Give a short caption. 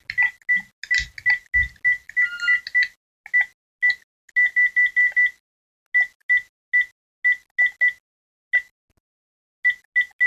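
Key-press beeps from a Panasonic KX-TGJ322 cordless phone handset, one short, high beep per button press as its menus are stepped through.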